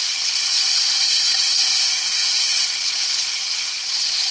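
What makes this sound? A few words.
water spray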